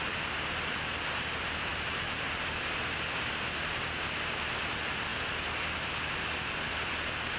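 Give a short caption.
Light single-engine propeller plane in steady cruise: the engine and propeller make an even low drone under a loud, constant rush of wind.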